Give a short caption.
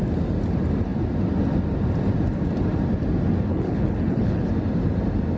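Steady in-cabin drone of an Airbus A320-214 in flight, its CFM56 engines and the rushing airflow heard from a window seat over the wing.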